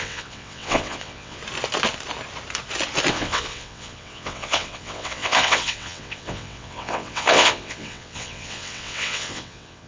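Plastic cling film crinkling and rustling as it is pulled and stretched over a glass bowl, with irregular sharp crackles, the loudest a little past halfway.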